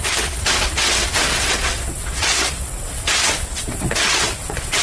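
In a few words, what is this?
scraping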